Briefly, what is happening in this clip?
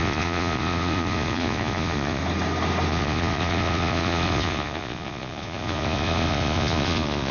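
Heavy wood-chipping machinery running: the Albach Diamant 2000 chipper with the loading shovel working beside it, a steady engine drone with a few sharp knocks.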